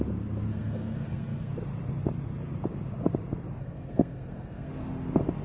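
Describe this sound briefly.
Handling noise on a phone microphone as the animals bump and brush against it.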